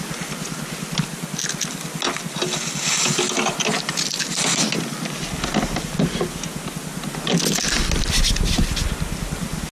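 Scattered clicks, taps and light rattles of fishing tackle and the plastic kayak being handled while a freshly caught pickerel is held on the line. A low rumble comes in about halfway through.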